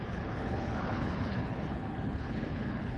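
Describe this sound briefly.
Steady low drone of the patrol vessel Erimo's engines and shipboard machinery underway, with a faint steady whine above it and a haze of wind and water noise.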